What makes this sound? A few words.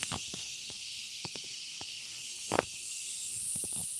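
ambient hiss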